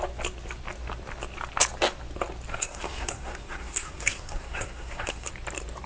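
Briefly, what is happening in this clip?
A person chewing and crunching on pizza close to the microphone: a steady run of small, crisp irregular crackles.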